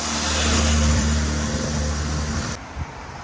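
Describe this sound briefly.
Road traffic: motor vehicles passing close by over a steady road noise.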